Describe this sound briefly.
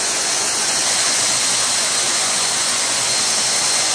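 Steady rush of airflow and jet engine noise inside a C-17 Globemaster III's cargo hold in flight, with a faint steady high whine on top.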